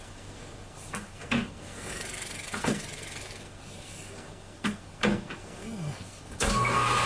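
Metal-lathe work: a series of knocks and clicks as the brass workpiece is handled in the three-jaw chuck. About six and a half seconds in, the lathe's motor starts and runs with a steady hum.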